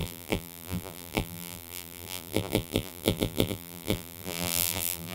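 Stylus tip clicking on a tablet's glass screen during handwriting: irregular sharp clicks, a few at first, then a quick run of them about two and a half to three and a half seconds in, followed by a soft brief hiss.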